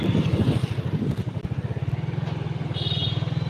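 Motorbike engine running steadily at riding speed, heard from the bike itself, with wind buffeting the microphone in the first second or so. A short high beep sounds about three seconds in.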